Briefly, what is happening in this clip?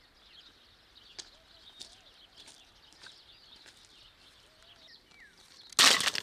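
Scattered clinks and knocks of stones against each other.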